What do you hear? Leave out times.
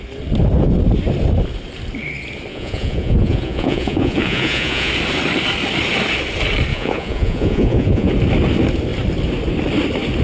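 Snowboard sliding and scraping over packed snow.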